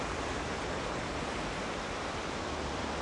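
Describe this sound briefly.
Steady rushing of sea surf washing on a sandy beach.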